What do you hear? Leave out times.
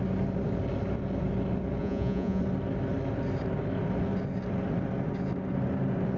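Zetor 16145 tractor's diesel engine running steadily under load while pulling a loaded forage wagon.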